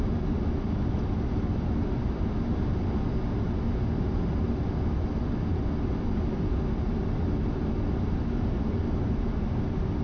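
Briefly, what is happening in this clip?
Steady low rumble of airflow and engines heard inside the flight deck of an Airbus A340-300 on approach, unchanging throughout, with a faint high steady whine above it.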